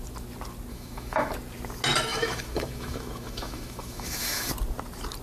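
Fork and plate clinking as food is picked up: two light clinks about a second and a half and one and a half seconds in, then a few faint taps.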